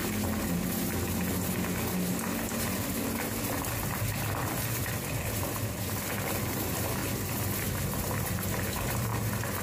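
Coconut water boiling in a hammered aluminium saucepan on a gas burner: a steady bubbling with scattered small pops.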